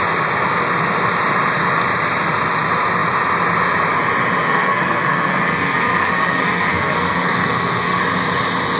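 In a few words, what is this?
tractor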